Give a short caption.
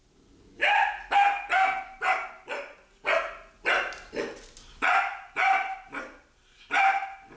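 A 13-week-old beagle puppy barking over and over at a stuffed toy dog. The barks are short and high, coming in quick runs of several at a time with brief pauses between the runs.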